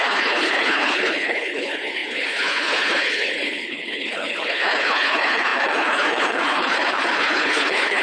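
Double-stack intermodal well cars of a freight train rolling past at speed: steel wheels running over the rails, the noise swelling and easing, loudest over the last few seconds.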